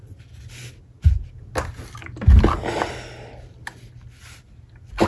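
Dull thumps of a clothes iron being set down on a padded pressing mat, the loudest a little before the middle, followed by about a second of soft hissing as it presses the folded fabric.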